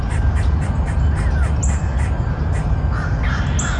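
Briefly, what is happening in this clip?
Birds calling outdoors in short calls scattered through, over a steady low rumble.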